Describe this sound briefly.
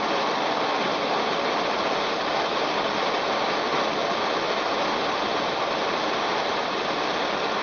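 Steady engine and airflow noise inside the cockpit of a Jodel DR1050 light aircraft in flight.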